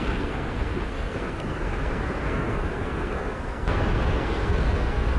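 Surf washing in over shallow water, with low wind rumble on the microphone. A faint click about four seconds in, after which the noise is a little louder.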